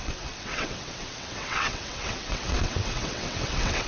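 Soft pastel stick scraping across paper in three short, faint strokes, with a soft low bump about three seconds in.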